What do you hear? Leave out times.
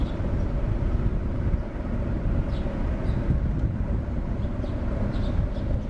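Steady low rumble of the car ferry Ishitegawa's engines as it comes in toward the pier, with short high chirps now and then.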